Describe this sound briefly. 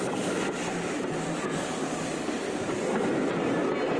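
Steam-hauled train of coaches passing close by: wheels clicking over the rail joints amid the hiss of steam venting low beside the locomotive.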